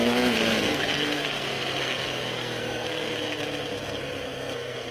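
Hillclimb vehicle's engine heard from an onboard camera, coming off the throttle: its note drops in pitch through the first second, then runs lower and steadier, growing quieter as the vehicle slows, with road and wind hiss underneath.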